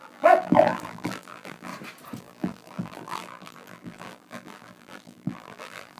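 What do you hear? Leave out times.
Puppies panting while they play, with a steady patter of scuffling clicks from paws and bodies.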